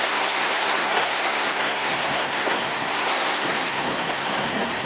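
Heavy rain mixed with hail pelting a wooden deck: a steady, even hiss.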